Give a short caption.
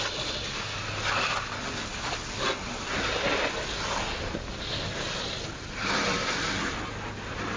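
Garden hose spray nozzle spraying water onto a pickup truck's body, a continuous spray that swells and fades as the stream moves over the panels.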